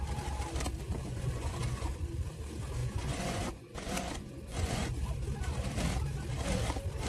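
Juki industrial sewing machine stitching, with fabric being handled, the sound sped up fourfold in a timelapse.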